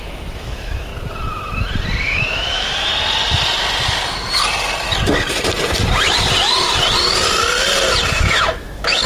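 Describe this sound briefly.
Brushless motor and drivetrain of a Traxxas Stampede 4x4 RC truck whining, the pitch rising and falling over and over as the throttle is worked.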